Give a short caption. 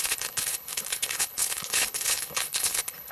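Glass jars and a glass bottle full of marbles being handled and wiped with a cloth: the marbles rattle and clink inside the glass, in two longer stretches of rattling, with scattered sharp glass clinks in between.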